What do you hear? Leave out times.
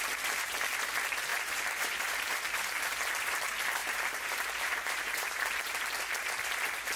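Audience applauding after a talk.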